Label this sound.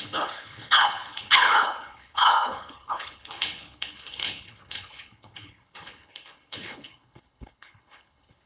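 dog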